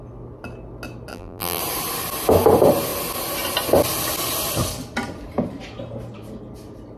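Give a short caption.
Home kitchen prep sounds: a kitchen knife chopping garlic on a wooden cutting board in a quick run of strokes, among scattered knocks of utensils and food being handled.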